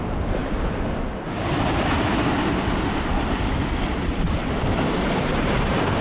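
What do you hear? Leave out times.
Black Sea surf washing onto the shore, with wind buffeting the microphone in a low rumble.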